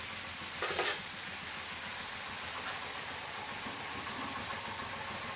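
Brinjal and rice curry bubbling and sizzling in a nonstick pan as it is stirred with a wooden spatula. The sizzle rises to a louder high hiss from about half a second to two and a half seconds in, with a short scrape of the spatula around one second.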